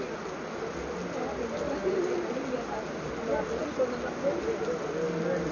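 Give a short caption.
Heavy rain falling steadily on paving and grass, a continuous even patter without a break.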